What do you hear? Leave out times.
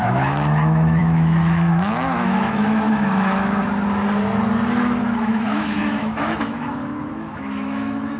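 Drift car engine revving up and down, its pitch dropping and climbing again several times, with tyres squealing as the car slides.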